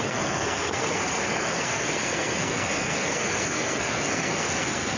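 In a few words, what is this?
stream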